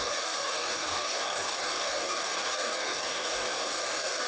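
Muddy flash-flood water surging down a street, a steady rushing noise that does not let up.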